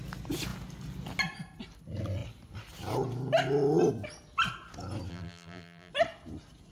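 Dogs barking in play, a handful of short sharp barks, with a longer, louder stretch of vocalising about two and a half to three and a half seconds in.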